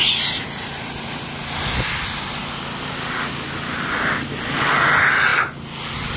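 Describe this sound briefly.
Car dryer blower running, pushing air through a hose to blow water off car paint: a steady rush of air with a low motor hum, rising and falling in loudness as the nozzle moves over the panels.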